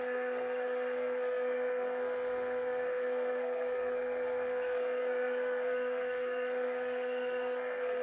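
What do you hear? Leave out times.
CNC router spindle running with a steady high whine while its bit cuts a lattice pattern through a sheet, with cutting noise underneath.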